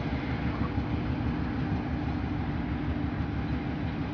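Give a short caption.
GA8 diesel locomotive pulling a ballast work train, its engine running with a steady drone that slowly fades as the train moves away.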